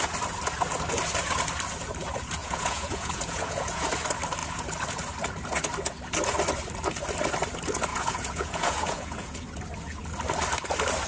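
A crowd of catfish thrashing and slapping at the water's surface in a feeding frenzy: a dense, irregular splashing and crackling.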